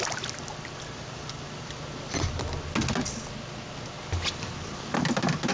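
Gear being handled on a fishing boat: a few short clusters of clicks and knocks, about two, two and a half and four and a half seconds in, over a faint steady low hum.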